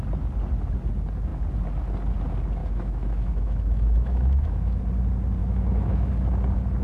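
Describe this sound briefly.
HMMWV M998's diesel V8 and drivetrain running steadily under way, heard from inside the open, spartan cab.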